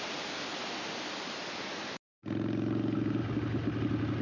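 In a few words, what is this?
waterfall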